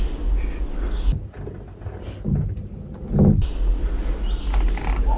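Outdoor field ambience: a low steady rumble with faint insect and bird calls. A held, pitched call starts about four and a half seconds in.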